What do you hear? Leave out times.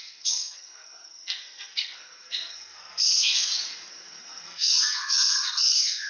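Caged siri-siri besar songbird singing busily.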